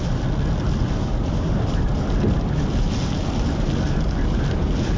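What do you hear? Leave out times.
Heavy wind buffeting the microphone, mixed with rain and road noise, while driving through a severe thunderstorm.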